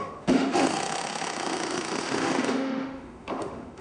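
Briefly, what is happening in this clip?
Cordless drill driving long screws through a lifting plate into a SIPS roof panel's wood sheathing.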